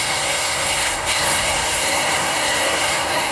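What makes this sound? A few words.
drill press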